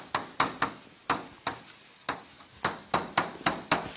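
Chalk striking and scraping on a blackboard while an equation is written: about a dozen sharp taps at an uneven pace, each dying away quickly.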